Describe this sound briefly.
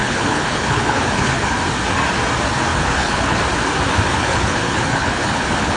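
Steady murmur of spectators and players chatting in a gymnasium.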